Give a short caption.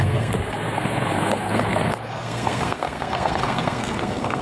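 Ford Ranger pickup's engine pulling in low gear up a steep rocky slope, with a steady low hum under the crackle of tyres crunching over loose rock.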